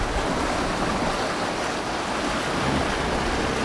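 Steady rush of choppy sea and wind around a sailboat under way, waves washing along the hull.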